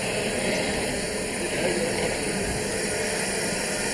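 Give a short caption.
Steam hissing steadily from the standing steam locomotive 35028 Clan Line, a Bulleid Merchant Navy class Pacific.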